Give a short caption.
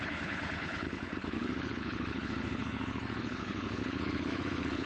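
Triumph Scrambler 1200 XC's 1200 cc parallel-twin engine under way in city traffic, rising and falling in pitch with the throttle. Its pitch dips briefly several times as it shifts gear.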